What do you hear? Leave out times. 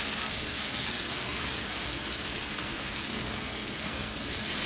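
Steady rushing hiss of a truck-mount carpet extractor's vacuum pulling air and water up through a Rotovac Bonzer cleaning tool as it works across the carpet, with a faint low hum underneath.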